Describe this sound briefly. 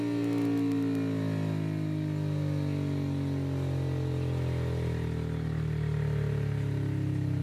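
Kawasaki Z125 Pro's 125cc single-cylinder engine, fitted with a Kitaco super stock kit, running on a dynamometer.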